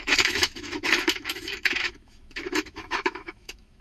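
Small automotive blade fuses and fuse-handling bits being handled: a quick run of light clicks, scrapes and rattles in several short clusters.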